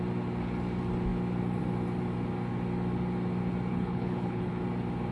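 Danby Designer microwave oven running with a steady low hum, heating a stainless steel knife. There is no crackle or snap of arcing from the metal blade.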